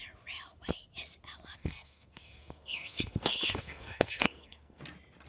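A person whispering in short hissy bursts, with several sharp clicks scattered through.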